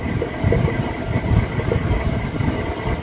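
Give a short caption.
Marker pen writing on a wall-mounted whiteboard: faint, irregular low rubbing and knocking from the pen strokes.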